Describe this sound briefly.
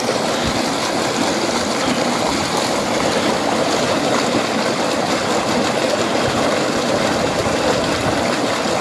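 Creek water running steadily.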